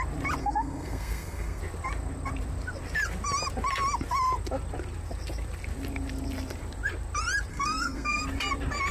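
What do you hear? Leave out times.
Young white baekgu puppies whimpering.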